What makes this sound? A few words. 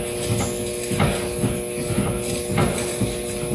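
oil filter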